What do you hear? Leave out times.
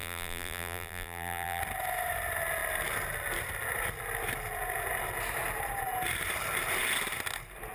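Combat robot running in a match.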